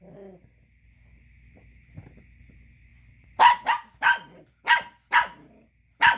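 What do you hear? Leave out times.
Chihuahua puppy giving two soft growls.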